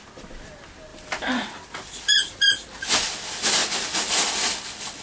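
Dog toy squeaker squeaked twice in quick succession, then rustling as the dog roots about in the bag and torn stuffing.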